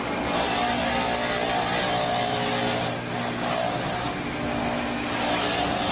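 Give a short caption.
Compact walk-behind floor scrubber-dryer running as it scrubs a wet hardwood floor.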